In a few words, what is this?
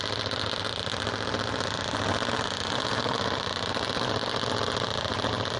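motorcycle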